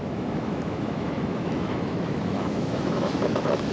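Steady wind noise on the microphone mixed with the rush of ocean surf on a beach, with a faint click near the end.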